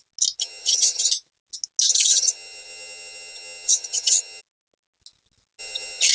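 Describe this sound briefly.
Light clicks and scrapes of a piece of bassoon cane and the metal cane clamps being handled and fitted onto the cane barrel of a Herzberg double-barrel reed profiler, coming in four short clusters.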